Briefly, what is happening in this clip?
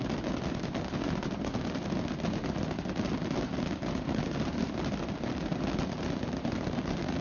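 Massed festival rockets and firecrackers going off in an unbroken barrage, the bangs so close together that they merge into a steady crackling roar.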